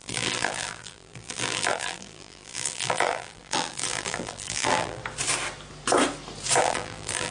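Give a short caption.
Large kitchen knife chopping a peeled onion on a wooden cutting board. A sharp knock comes first.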